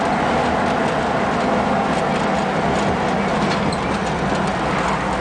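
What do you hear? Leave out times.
1973 Ford Bronco's 302 (5.0) V8 with dual exhaust, heard from inside the cab while driving.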